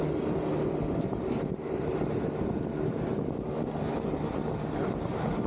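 A 25-ton Trane rooftop package air-conditioning unit running, its condenser fans and compressors making a loud, steady drone with a low hum.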